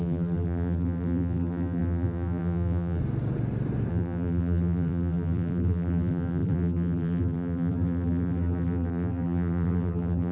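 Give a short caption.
KTM 890 Adventure R's parallel-twin engine running steadily at road speed, under a steady rush of wind noise.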